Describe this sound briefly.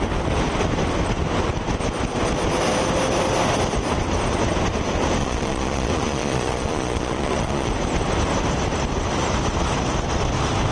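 Kawasaki ZZR motorcycle cruising at road speed: a steady rush of wind over the camera with the engine's note underneath, its pitch drifting slowly up and down.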